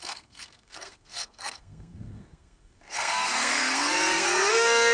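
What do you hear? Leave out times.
Delta Ray RC plane's electric motor and pusher propeller throttling up for launch.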